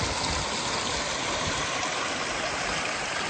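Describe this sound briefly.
Creek water rushing steadily over granite boulders through small rapids.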